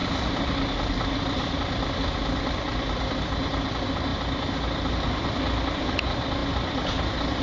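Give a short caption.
Heavy MAN truck's diesel engine idling, a steady even rumble with no revving, with a few faint ticks.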